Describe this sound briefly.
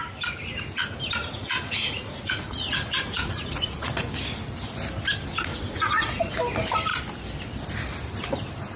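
Free-range chickens and helmeted guineafowl calling: scattered clucks and short harsh calls.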